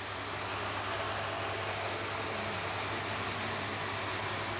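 Steady whoosh and low hum of a room air conditioner running.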